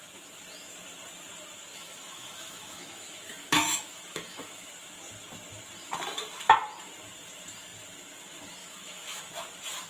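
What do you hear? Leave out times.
A few sharp knocks and clatters of a stainless steel bowl being handled on a kitchen counter.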